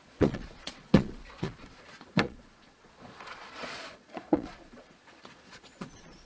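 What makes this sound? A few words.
wooden board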